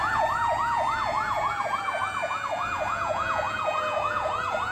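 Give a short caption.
Several fire truck sirens sounding at once: fast yelping warbles and slow rising-and-falling wails.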